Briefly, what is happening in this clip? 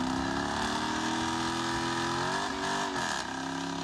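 Dodge Charger doing a burnout: the engine is held at high revs.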